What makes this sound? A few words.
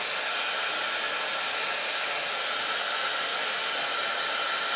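hair dryer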